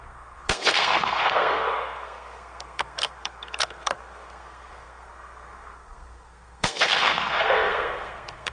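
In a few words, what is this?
rifle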